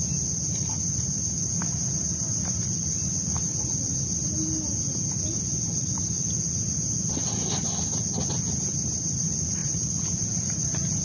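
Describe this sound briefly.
Steady high-pitched insect drone, unbroken throughout.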